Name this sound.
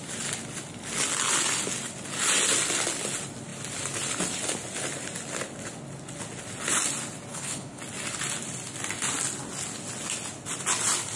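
plastic wrap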